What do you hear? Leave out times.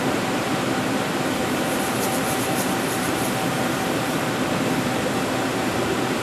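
Steady machinery hum and hiss with a faint constant tone, unbroken throughout.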